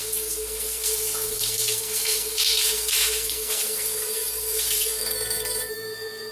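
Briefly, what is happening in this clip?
Shower water running and splashing, with a steady tone underneath.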